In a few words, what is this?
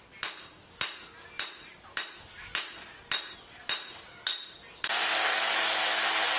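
angle grinder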